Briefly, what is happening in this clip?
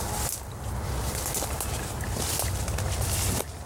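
A hiker's footsteps pushing through dense woodland undergrowth: irregular snaps and swishes of twigs and leaves, over a steady low rumble on the microphone.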